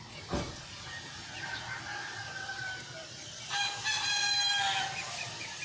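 A rooster crowing: one long call about three and a half seconds in, the loudest sound here, after a fainter, more distant crow around one and a half seconds in. A brief low thump comes near the start.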